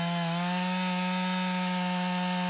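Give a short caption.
Gas chainsaw revving up and cutting into a large walnut log.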